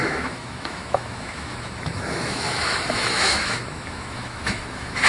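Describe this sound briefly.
A person breathing heavily while holding a headstand.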